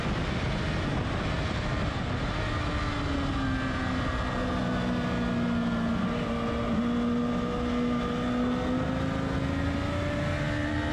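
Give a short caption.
Motorcycle engine heard onboard at track speed over a steady rush of wind noise.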